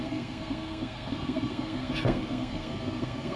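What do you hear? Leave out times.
Ultimaker 2+ 3D printer running as it prints, its stepper motors giving a steady whine of several held tones over a fluttering hum.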